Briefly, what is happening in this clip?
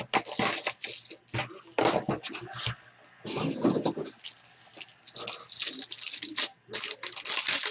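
Sealed trading-card box being opened by hand: plastic wrapping crinkling and tearing, with cardboard and packs rustling and scattered sharp clicks and knocks.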